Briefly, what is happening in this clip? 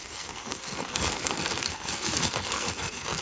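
Dry rice grains pouring from a plastic bag into a ceramic bowl, a steady rustling pour mixed with the crinkle of the plastic bag.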